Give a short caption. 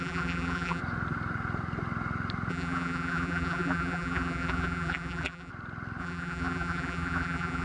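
A motor drones steadily.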